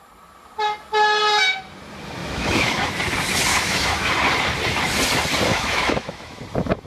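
Double-deck TER electric train sounding its horn twice, a short blast then a longer one, as it nears the platform, then rushing past at speed. The passing noise cuts off suddenly about six seconds in, leaving gusts of wind on the microphone.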